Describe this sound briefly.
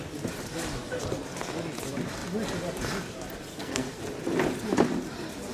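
Untranscribed voices of spectators and coaches shouting in a large, echoing sports hall during a boxing bout.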